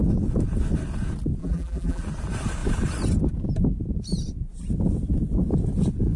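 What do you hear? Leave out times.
Wind buffeting the microphone in uneven gusts, a low rumble that swells and fades.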